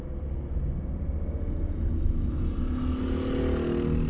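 Steady road rumble inside a moving car, with the buzz of a small 50 cc motorbike engine growing louder in the second half as it comes up close to the car.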